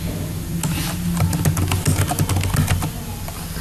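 Computer keyboard being typed on: a scattering of separate key clicks from about one to three seconds in, over a low steady hum.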